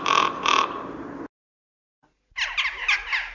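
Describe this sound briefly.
Common raven calling in two short bursts of croaks over a steady background hiss.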